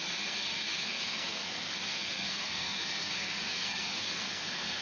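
Steady hiss of steam escaping from beneath the cab of BR Standard Class 4 steam locomotive No. 76084 as it stands at the platform, with a low steady hum under it.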